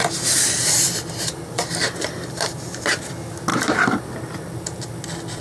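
Cardstock being handled and rubbed down along its score lines to burnish the folds: a short rubbing hiss about half a second in, then scattered light taps and paper clicks.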